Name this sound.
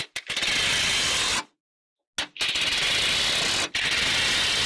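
magnetic balls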